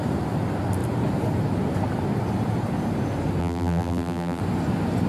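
Steady road traffic noise from cars on a busy multi-lane street, a constant low-pitched hum with no single standout event.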